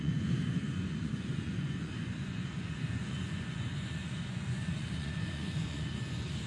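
Steady aircraft engine drone: a low rumble with a thin, steady high whine over it.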